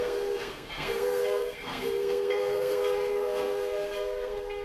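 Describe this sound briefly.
Virginia & Truckee No. 25, a 4-4-0 steam locomotive, blowing its chime steam whistle: several notes sound together as a chord in a long blast, a short one and another long one.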